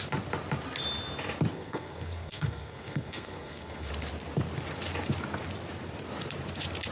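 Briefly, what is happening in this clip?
Sharp, irregular clicks and taps of a smartphone's plastic and metal parts being handled and pressed together by hand during reassembly.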